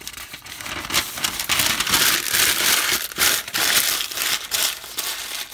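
A sheet of newspaper being scrunched up and folded in on itself by hand: a dense, crackling crinkle that starts about half a second in.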